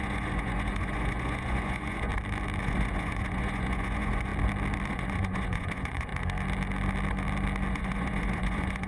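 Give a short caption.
Quad bike engine running under way.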